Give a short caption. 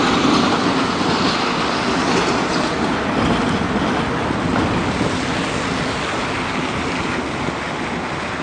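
City street traffic.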